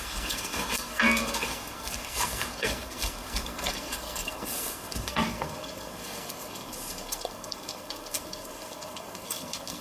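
Wooden spatula stirring braising cabbage in an enamelled pot, scraping and knocking against the pot a few times, the loudest knock about a second in, over a faint sizzle of the cabbage cooking in a little added water. The stirring stops about halfway through, leaving only the faint sizzle.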